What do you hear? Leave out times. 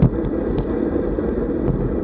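Steady wind and road rumble picked up by a camera mounted on a road bike riding at speed.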